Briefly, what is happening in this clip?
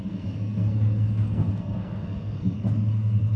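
Oil-well pumpjack running.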